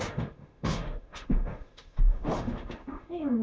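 An animal calling: several short, sharp calls in a row, then a falling whine near the end.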